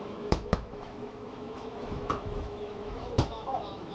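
A few sharp clicks and knocks from handling things, two close together about half a second in and a louder one near the end, over the steady hum of a portable evaporative cooler's fan that fades out a little after three seconds.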